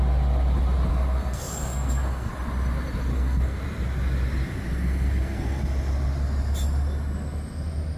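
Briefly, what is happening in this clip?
Alstom Coradia LINT diesel railcar passing close by with a loud, steady low diesel rumble.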